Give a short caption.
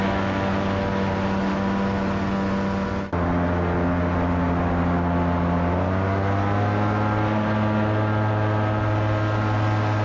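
Small motorboat's engine running hard under way up a river rapid, with water rushing along the hull.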